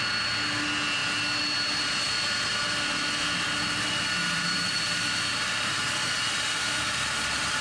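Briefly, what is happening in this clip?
Four Pratt & Whitney PW4056 turbofans of a Boeing 747-400 at high power during its take-off roll: steady, loud jet noise with several high, whining fan tones held throughout.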